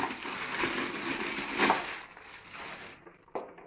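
Clear plastic bag crinkling and rustling as it is pulled off a mixer grinder's motor base, then a few light knocks near the end as the unit is handled.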